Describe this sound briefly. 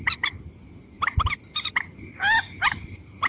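Runs of short, sharp clucking and croaking calls of a rail (mandar), repeated throughout with brief gaps. A steady high thin tone runs underneath.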